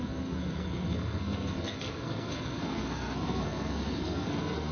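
Small Hino fuel tanker truck driving past on a road: steady engine running under a wash of road and traffic noise.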